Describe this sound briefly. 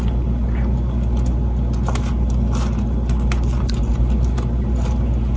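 A chinchilla gnawing and shredding a woven apple-wood chew toy: quick, irregular crunching clicks of its teeth on the dry wood.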